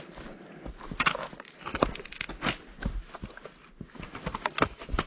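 Footsteps on a rocky trail going downhill, with irregular sharp clicks of trekking pole tips striking stone.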